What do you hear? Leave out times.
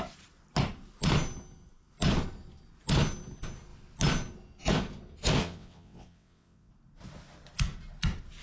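Club hammer striking a steel pin punch to drive a roll pin out of the piston nut on a forklift hydraulic tilt cylinder.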